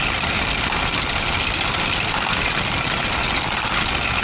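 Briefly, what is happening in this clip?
Pathescope Baby hand-crank projector running as 9.5 mm film is cranked through it: a steady mechanical rattle.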